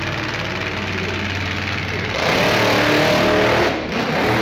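Monster truck engine running steadily, then revving hard and loud from about two seconds in as the truck drives at the ramp. The engine drops briefly near the end before picking up again.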